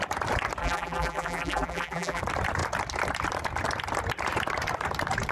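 A small group of people applauding, many hand claps overlapping in a steady patter.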